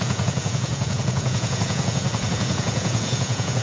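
Boeing CH-47 Chinook tandem-rotor helicopter running on the ground with both rotors turning: a steady, rapid blade chop with a high turbine whine above it.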